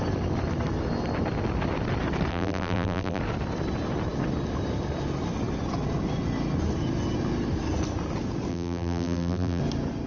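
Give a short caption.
Can-Am off-road vehicle's engine running while riding, its pitch repeatedly rising and falling as the throttle is opened and eased off.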